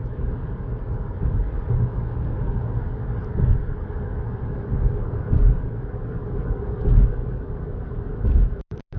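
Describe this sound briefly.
Road noise inside a moving car's cabin: a steady low rumble of engine and tyres with occasional low bumps.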